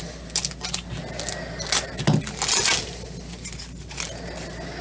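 Foil wrapper of a baseball card pack being torn open, several short tearing and crinkling sounds, the loudest about two to three seconds in, as the cards are pulled out.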